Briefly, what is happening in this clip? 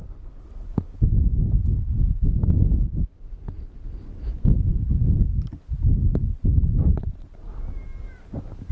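Strong wind buffeting the microphone.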